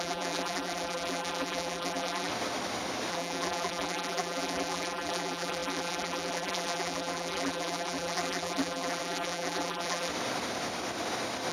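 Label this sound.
ship engine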